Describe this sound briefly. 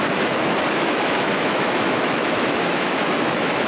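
Ocean surf washing on the beach as a steady, even hiss, with no single wave breaks standing out.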